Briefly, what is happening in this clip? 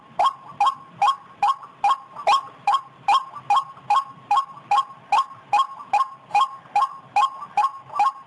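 White-breasted waterhen calling.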